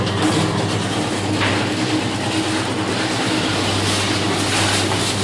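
Steady mechanical hum of running machinery, an even low drone, with a few short sharp knocks or clicks over it.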